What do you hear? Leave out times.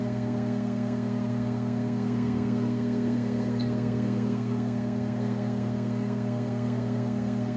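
An 1100-watt microwave oven running at full power, drawing about 15 amps, with a steady, unchanging hum throughout.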